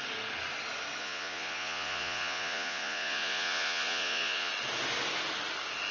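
Grinder running a Rebel One F-line unitized abrasive wheel against stainless steel pipe welds: a steady hiss of the wheel on the metal over the motor, with a high whine that comes and goes, as the welding discolouration is sanded off.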